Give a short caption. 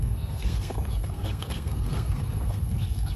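A brood of newly hatched Pekin ducklings peeping, many short high cheeps overlapping without pause.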